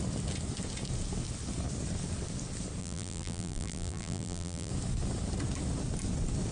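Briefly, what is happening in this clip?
Fire burning in a fireplace: frequent crackles and sharp pops over a steady low rumble of the flames.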